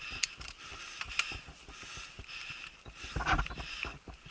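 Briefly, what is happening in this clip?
Mountain bike ridden along a bumpy dirt singletrack: a continuous stream of irregular rattles and knocks from the bike and camera mount jolting over the ground.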